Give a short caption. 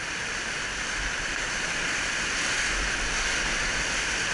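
River water rushing and churning around an inflatable raft, slowly growing louder, with a few short splashes along the way.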